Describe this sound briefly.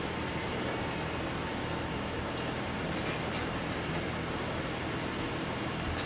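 Loaded ballast hopper wagons rolling steadily past, their wheels running on the rails.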